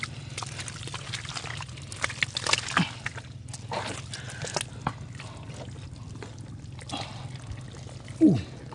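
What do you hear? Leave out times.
Wet splashing, dripping and squelching of muddy water, in scattered short bursts, as mud and water are stirred and scooped. A low steady hum runs underneath.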